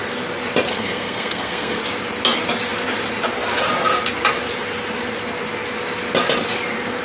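A metal ladle scooping boiled chicken pieces out of an aluminium pot of stock, knocking against the pot about four times, over a faint steady hum.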